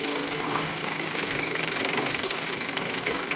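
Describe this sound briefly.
River water rushing and splashing steadily around a bamboo water wheel.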